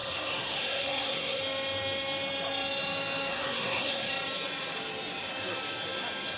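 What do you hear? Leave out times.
Radio-controlled model helicopter running with a steady high whine.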